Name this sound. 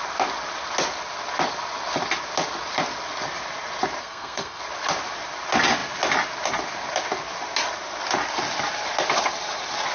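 spoon on pot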